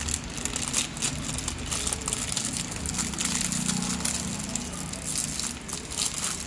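Thin clear plastic wrap crinkling and crackling as it is peeled off a power bank by hand, in many small irregular crackles.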